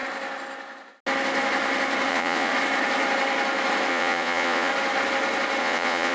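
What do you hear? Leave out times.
Cincinnati horizontal milling machine running, its spline form cutter milling splines into a 4340 steel axle shaft: a steady whine of several fixed pitches over a grinding cutting noise.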